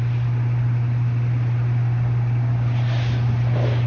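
A steady low hum with a faint hiss over it, unchanging throughout, with a brief soft rush near the end.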